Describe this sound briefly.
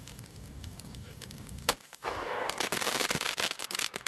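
Large wooden-pallet bonfire crackling and popping over a low rumble.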